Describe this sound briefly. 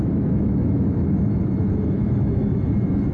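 Cabin noise of a Boeing 787-8 rolling on the ground, heard beside the wing: the General Electric GEnx turbofans run at a low, steady setting under an even hum, with a thin high tone held throughout.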